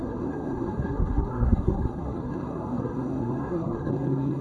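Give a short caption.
Steady low hum of a boat motor over water.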